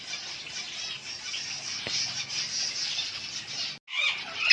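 Aviary finches chirping, many small overlapping calls at once. The sound cuts out for a moment a little over three seconds in, then a louder cluster of chirps follows near the end.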